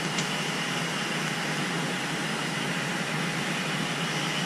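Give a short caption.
Model freight train rolling along the track with a steady running noise of wheels on rail.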